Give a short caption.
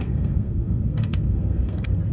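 A computer keyboard being typed on in sparse, irregular clicks over a steady low background hum.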